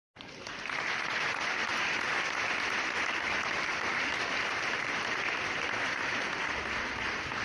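Crowd applauding, a dense patter of clapping hands that starts suddenly about half a second in and eases off near the end.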